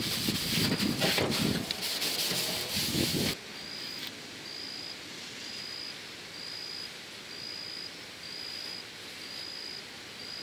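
A cloth rag scrubbing the bare aluminum inside of a jon boat's transom in quick rubbing strokes. It cuts off about three seconds in, leaving quiet outdoor background with an insect chirping in a steady rhythm about twice a second.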